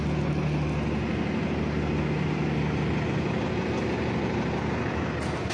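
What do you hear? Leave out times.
Steady low drone of a large vehicle's engine running nearby.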